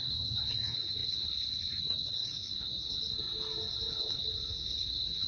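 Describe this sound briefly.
Insects chirring in one steady, unbroken high-pitched drone, with a low rumble beneath.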